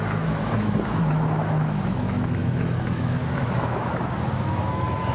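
Motorcycles and a car passing close by, a low engine hum that shifts in pitch.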